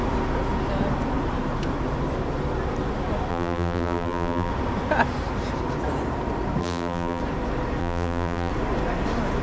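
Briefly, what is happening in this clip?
Tour boat's engine running steadily on the open deck: a low rumble with a faint steady whine over it, under indistinct passenger chatter.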